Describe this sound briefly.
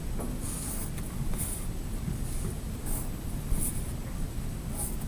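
Pencil drawing on paper against a wooden ruler: a series of short, scratchy strokes at irregular intervals as lines are ruled.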